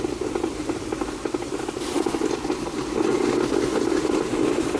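Westermann WR 870 Akku battery radial brush sweeper running, its rotating disc brush sweeping leaves and grit off brick paving: a steady hum with constant crackling and pattering of bristles and debris on the pavers, a little louder from about two seconds in.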